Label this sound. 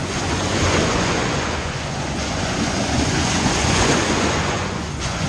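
ocean waves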